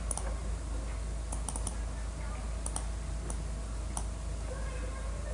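Scattered clicks of a computer mouse and keyboard, a few in quick succession, over a faint steady low hum.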